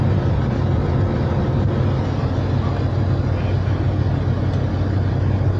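Steady rush of a car's air-conditioning blower pushing air out of the dashboard vents at full flow, over a low steady hum from the idling engine, heard inside the cabin.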